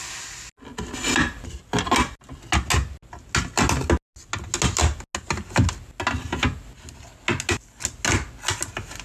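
Makeup compacts and palettes clicking and tapping against a clear plastic drawer organizer and each other as they are set in. It is a quick, uneven run of sharp clacks starting about half a second in.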